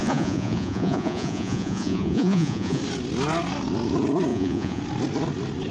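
Motorcycle engines revving, their pitch rising and falling over and over as the riders ride stunts, over a steady engine drone.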